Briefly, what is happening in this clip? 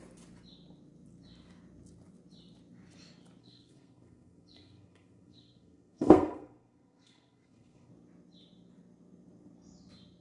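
A spatula scraping chocolate cake batter out of a glass bowl into a metal baking pan: soft wet scrapes and light clicks of spatula and bowl.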